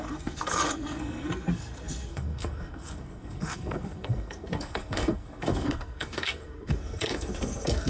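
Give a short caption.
Scattered knocks, clicks and rattles of handling as a plastic bucket holding a live spiny lobster is carried into a boat's galley and the top-loading fridge is opened.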